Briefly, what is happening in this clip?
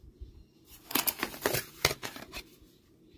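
A calculator's cardboard retail box and packaging being opened by hand.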